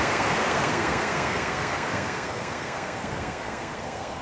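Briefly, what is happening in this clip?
Ocean surf washing onto the beach.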